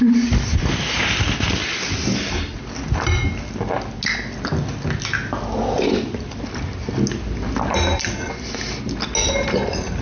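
A metal spoon clinking against a porcelain soup bowl several times as soup is spooned up, with close eating sounds in between.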